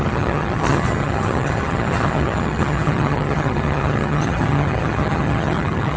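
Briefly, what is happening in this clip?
Automatic HVAC duct production line running.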